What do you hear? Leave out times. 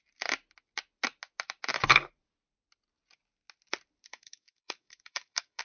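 Velcro hook-and-loop fastening peeled apart as velcro-backed toy food pieces are pried off a toy frying pan with a toy knife. It makes a series of short crackling rips and scattered sharp ticks.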